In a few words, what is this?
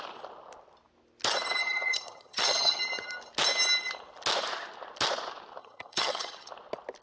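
pistol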